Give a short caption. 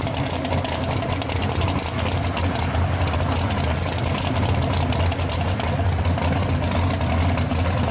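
Engine of a pro-street 1969 Chevrolet Chevelle idling with a steady, deep rumble as the car creeps along at low speed.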